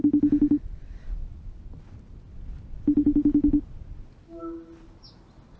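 iPhone FaceTime outgoing-call ringing tone: two bursts of a fast-pulsing tone, each under a second long and about three seconds apart, sounding while the call waits to connect.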